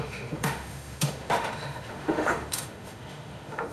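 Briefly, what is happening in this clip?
Kitchen utensils knocking and clinking against bowls and dishes: a string of separate sharp knocks and clicks.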